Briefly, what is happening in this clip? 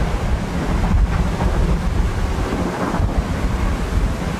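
DR class 50 steam locomotive 50 3648 working hard with a train, its exhaust beat heard from a distance as a heavy rumble mixed with wind noise on the microphone.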